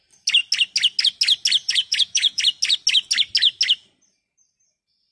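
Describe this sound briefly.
Bar-winged prinia (ciblek) singing.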